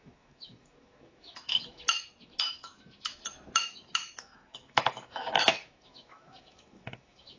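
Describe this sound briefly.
Fork and spoon clinking and scraping on a small plate and a metal serving tray as food is eaten.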